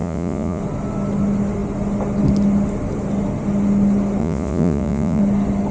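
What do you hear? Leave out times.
Towboat engine running at low speed while manoeuvring, a steady hum that swells and eases a little.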